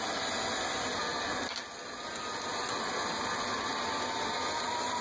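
Ground-beef taco meat with chopped green chilies sizzling steadily in a skillet on medium heat, with one short click a little under two seconds in.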